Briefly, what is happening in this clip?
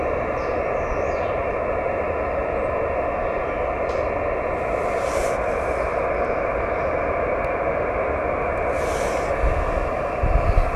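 Steady hiss of band noise from the Icom IC-910H transceiver's receiver on 432 MHz SSB, cut off sharply above and below like a narrow voice-radio passband.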